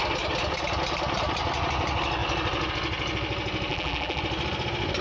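The 9 PS single-cylinder petrol engine of a Jansen RD 500 mini tracked dumper, started cold in frost, runs at idle with a steady rhythm. Its note settles and evens out near the end.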